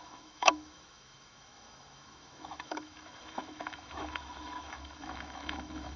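Bicycle rolling over a rough dirt track onto asphalt: one sharp knock about half a second in, then scattered clicks and rattles, and a low tyre rumble in the second half.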